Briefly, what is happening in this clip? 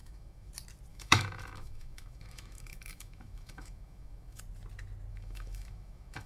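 Scissors cutting through a paper sticker sheet in short, irregular snips, with paper rustling as the pieces are handled.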